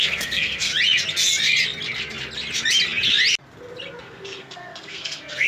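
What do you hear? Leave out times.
Cockatiels chirping and squawking constantly, many quick calls overlapping.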